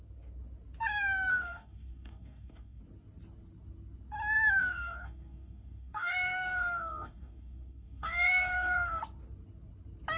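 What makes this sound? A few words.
cat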